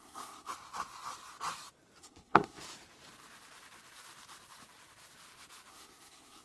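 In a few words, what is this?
rubbing on wood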